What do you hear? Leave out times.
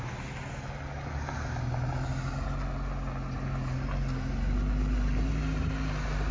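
Jeep Wrangler engine running as the vehicle drives slowly up a dirt track toward and past, growing louder as it nears.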